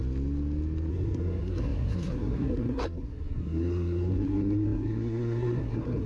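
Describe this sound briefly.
Supercharged four-cylinder engine of a 2005 Mini Cooper S (R53), with an Alta cat-back exhaust, Alta intake and a 17% smaller supercharger pulley, accelerating through the gears on the road. The engine note climbs over and over and drops back at each shift.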